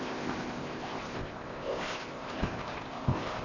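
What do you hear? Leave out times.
Steady rush of river water flowing close to the microphone.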